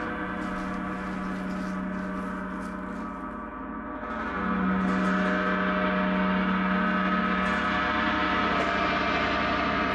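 Large hanging gong played with a soft mallet, ringing on continuously with a shimmering wash of overtones. It swells about four and a half seconds in and is struck afresh near the end.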